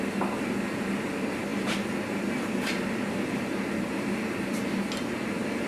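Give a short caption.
Sharp metallic clanks and knocks of steel being handled and clamped over a steady roar with a low hum.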